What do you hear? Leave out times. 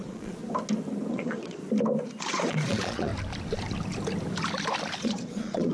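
A hooked largemouth bass splashing at the water's surface beside a small aluminum boat as it is played in, with scattered light knocks and clicks.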